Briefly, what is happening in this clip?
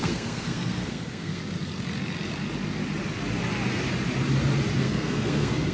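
Several racing go-karts' small engines running together as the pack laps a dirt oval.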